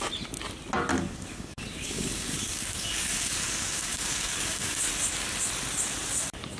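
Pancake batter and oil sizzling on a hot oiled iron griddle: a steady high hiss with scattered crackles, starting abruptly about one and a half seconds in and cutting off shortly before the end. A short loud vocal sound comes about half a second in.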